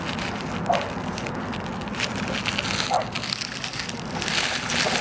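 Water splashing as a Vizsla wades and paws through shallow water, a crackling wash of splashes and drips.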